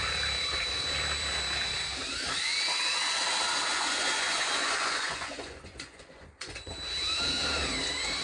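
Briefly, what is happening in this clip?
Drill with a paddle mixer running in a bowl, stirring casting plaster and water to a batter-like mix, with a steady motor whine.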